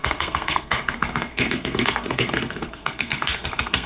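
Fast typing on a Ducky One 2 Mini 60% mechanical keyboard whose Cherry MX Silver linear switches have all been lubed: a quick, uneven run of key clacks, several a second.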